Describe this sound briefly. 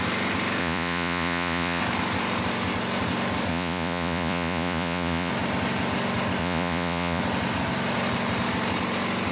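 Briggs & Stratton opposed-twin engine on a Murray garden tractor running at part throttle on a rebuilt Nikki carburetor.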